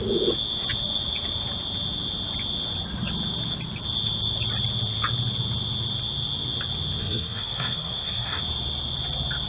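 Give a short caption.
Night insect chorus: a steady, high-pitched trill throughout. Scattered faint clicks and small splashes from raccoons wading in a plastic kiddie pool of water.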